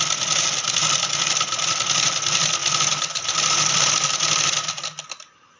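Domestic sewing machine running at speed, stitching along the edge of a saree, with a steady whine and a fast even rattle of the needle. It stops abruptly about five seconds in.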